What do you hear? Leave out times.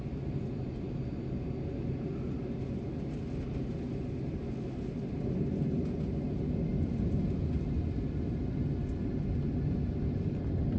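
Cabin noise of a Boeing 767-400ER on its takeoff roll.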